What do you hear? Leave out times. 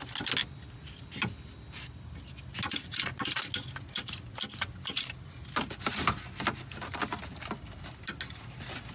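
Hand tools clicking and tapping on metal while disconnecting a radiator.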